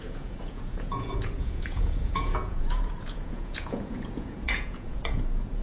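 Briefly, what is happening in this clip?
Metal chopsticks clicking and scraping against a frying pan and a ceramic bowl, with a few sharp clicks among softer taps, and chewing in between.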